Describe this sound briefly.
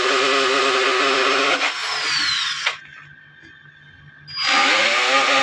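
Hand-held electric drill boring into an aluminium sheet.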